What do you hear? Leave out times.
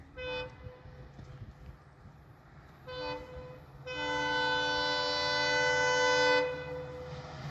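WDP-4D diesel locomotive's two-stroke engine and horn as an express approaches and runs through without stopping. The horn gives a blast, two short toots.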